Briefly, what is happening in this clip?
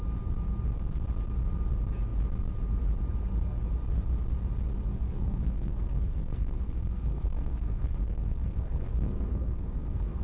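Cabin sound of a Boeing 737 MAX on its takeoff roll and liftoff.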